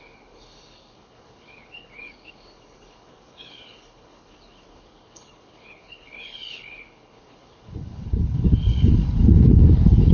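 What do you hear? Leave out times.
Several birds calling faintly, with short chirps and quick runs of notes scattered throughout, over a steady low background hiss of open-air ambience.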